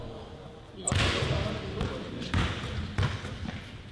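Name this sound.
basketball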